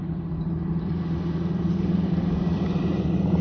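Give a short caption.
A car driving.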